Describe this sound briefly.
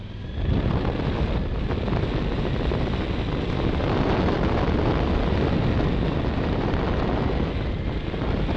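Motorcycle engine running under way, mixed with wind rushing over the microphone.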